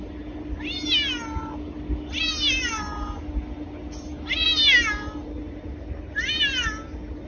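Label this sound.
cat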